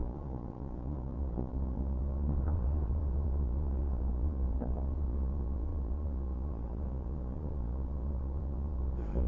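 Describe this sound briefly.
Inside a Tobu 10030-series field-chopper commuter train car.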